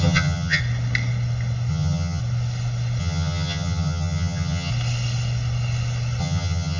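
Room tone of a silent piano performance: a steady low electrical hum and faint hiss, with three faint clicks in the first second or so.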